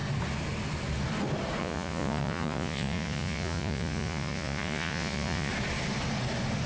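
Steady rolling rumble of an Intercity 2 double-deck coach running along the track, heard from inside the passenger compartment.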